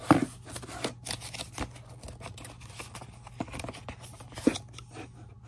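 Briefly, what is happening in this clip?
Paper and cardboard being handled: rustling, scraping and scattered taps as the documentation packet is taken out of the MacBook Pro box's cardboard tray.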